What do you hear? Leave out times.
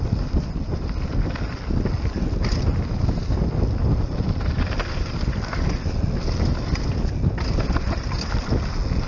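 Wind buffeting the microphone of a mountain bike's on-board camera during a fast downhill run on a dirt trail, with the rumble and rattle of the bike over the rough ground and scattered clicks and knocks. A steady high-pitched buzz runs underneath.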